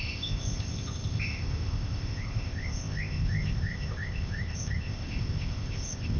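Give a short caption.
Pond-side ambience: birds chirping in short rapid trills and frogs calling, over a steady high-pitched insect drone and a low rumble.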